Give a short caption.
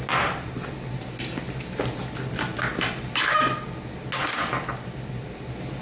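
Spice jars knocking and clinking as they are handled and set down.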